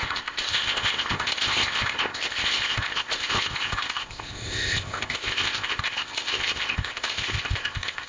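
A small engine's recoil starter being pulled, cranking the engine over without firing because the spark plug is out and a compression gauge sits in the plug hole: a cold compression test. The cranking comes in two spells with a short break about halfway.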